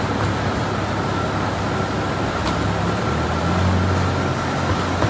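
A steady machine whir with a thin, unchanging whine through it; a deeper hum swells about halfway through.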